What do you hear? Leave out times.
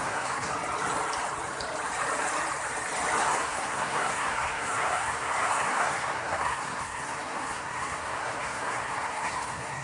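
Heavy rain pouring steadily onto a paved road: an even, rushing hiss of falling water.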